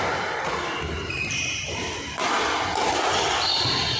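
Badminton rally: a sharp racket-on-shuttlecock hit about two and a half seconds in and a lighter hit half a second later, with short high squeaks of shoes on the court floor.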